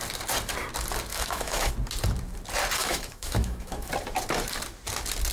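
Crinkling and rustling of plastic shrink-wrap and foil trading-card packs as a hobby box of basketball cards is unwrapped and opened. It is a string of irregular crackles with a few louder rustles.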